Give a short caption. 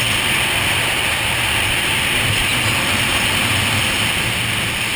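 Wind rushing over a helmet-mounted GoPro Hero2 while a snowboard slides and scrapes down groomed snow.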